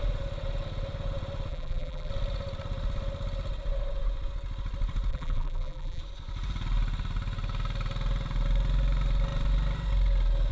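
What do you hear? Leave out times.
Royal Enfield Bullet's single-cylinder engine running steadily as the bike is ridden over a rough, stony gravel road, with rattling from the bike on the rough surface.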